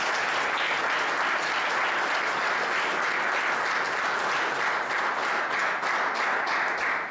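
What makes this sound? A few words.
applause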